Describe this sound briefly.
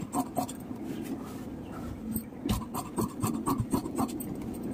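Fabric scissors cutting through a length of suit cloth.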